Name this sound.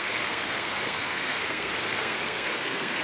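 rain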